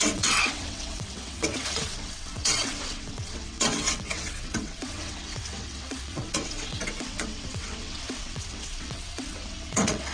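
Metal spoon stirring cubes of beef in a steel pot, the meat sizzling in its fat and the last of its juices. The spoon knocks and scrapes against the pot now and then, sharpest in the first few seconds and again about ten seconds in.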